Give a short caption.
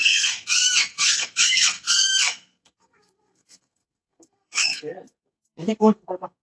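Pet parrot squawking: a quick run of five or six high-pitched calls.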